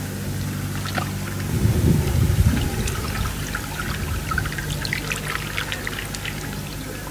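Small wavelets lapping and trickling over the pebbles at the water's edge, with scattered little splashes and clicks. A brief low rumble comes about one and a half seconds in.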